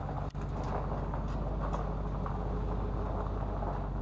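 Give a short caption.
Hummer H2's 6.0-litre V8 rumbling through glasspack mufflers as the truck creeps slowly away.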